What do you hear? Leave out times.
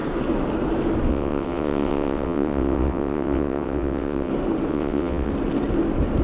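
Ninebot Max G30P electric scooter ride.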